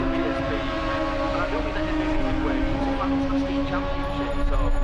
Silverstone Circuit, Towcester, UK - british motorcycle grand prix 2022 ... moto two ...
british motorcycle grand prix 2022 ... moto two free practice two ... zoom h4n pro integral mics ... on mini tripod ...